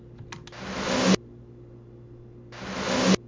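Reversed snare drum sample playing solo: two swells of noise, each building up over about two-thirds of a second and cutting off suddenly, about two seconds apart.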